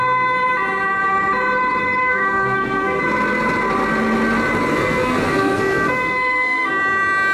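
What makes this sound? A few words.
siren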